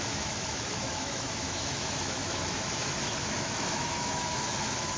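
Steady road traffic noise with a motorbike engine coming closer, growing slowly louder.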